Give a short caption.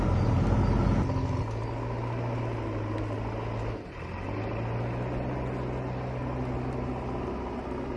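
Falling water hisses steadily.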